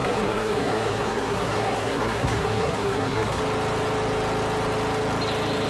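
Garden tractor engine running steadily under way: a loud, even engine noise with a constant tone running through it.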